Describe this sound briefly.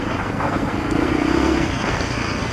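Steady wind rush on the microphone and rumble from a vehicle moving along a rough gravel dirt track, with a few louder swells.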